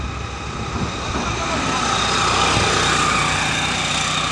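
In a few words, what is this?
road traffic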